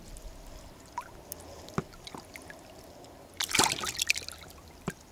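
A hooked zander (pike-perch) splashing and thrashing at the surface beside an inflatable boat as it is brought in, loudest about three and a half seconds in. Quieter water trickling and a few small knocks come before it.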